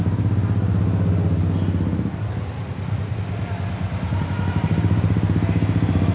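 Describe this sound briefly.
Motorcycle engine running as the bike rides slowly up.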